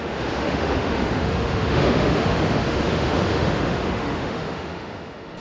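Ocean waves washing in as a steady rush of surf, loudest about two seconds in, then fading away. It gives way to a quieter hiss near the end.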